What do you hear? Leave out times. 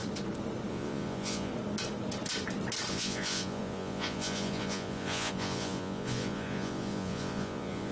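Scattered light clicks and taps from food being handled on a metal baking tray, over a steady low kitchen hum.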